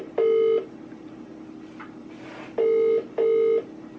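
Phone ringing tone played through the phone's speaker while an outgoing call waits to be answered: one short ring about half a second in, then a pair of short rings about three seconds in, in the British double-ring pattern.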